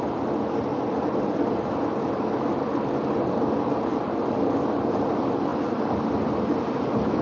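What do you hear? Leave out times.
Steady road and engine noise inside a moving car's cabin, with no rise in pitch: the car is not speeding up even though the driver has the pedal pressed far down, a fault that keeps coming back.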